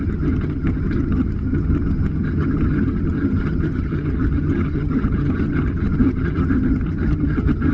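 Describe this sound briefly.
Polaris RZR 570 side-by-side's single-cylinder four-stroke engine running at a steady pace while driving along a dirt trail.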